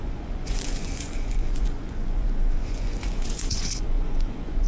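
Rustling, crackling handling noise on a clip-on microphone, lasting about three seconds and then stopping, over a steady low hum.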